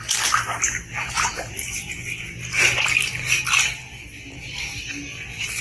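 Hands rubbing soap lather into a young macaque's wet fur, making irregular squelching, squishing rubs in uneven bursts.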